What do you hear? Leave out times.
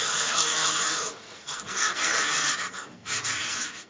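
Small abrasive block rubbed by hand across a metal surface plate, sanding down its marked high spots. It makes a scratchy hiss in three bouts.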